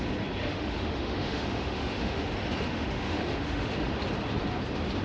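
Freight cars rolling past close by, covered hoppers and then a tank car: a steady rumble of steel wheels on the rails.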